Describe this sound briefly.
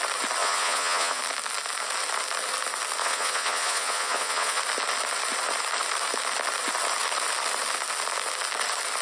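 Steady crackle and hiss, dense with small random clicks, the surface noise of an old-film crackle effect.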